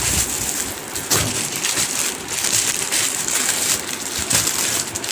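Clear plastic packets of folded cotton suits crinkling and rustling as they are handled and spread across a table, with a few sharper crackles.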